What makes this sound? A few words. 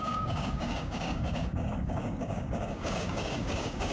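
steam locomotive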